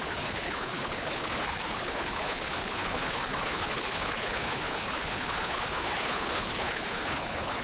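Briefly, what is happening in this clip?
Loud wind rush and the hum of a model plane's motor and propeller, picked up by a keychain camera riding on the plane in flight.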